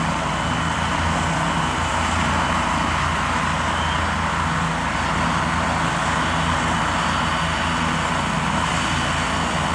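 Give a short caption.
Helicopter running overhead: a loud, steady engine and rotor drone with a rapid low pulsing from the blades.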